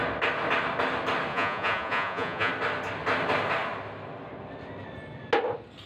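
Small hammer tapping rapidly on metal at a steel barrel bolt being fitted to a stainless-steel gate, about four or five blows a second for nearly four seconds. About two seconds later comes one harder single blow.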